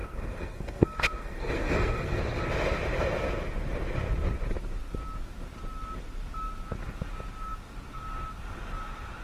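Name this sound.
reversing alarm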